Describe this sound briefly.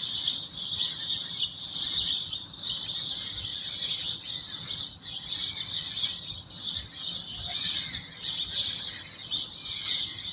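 A dense, steady chorus of chirping birds, with rapid high-pitched chirps running on without a break.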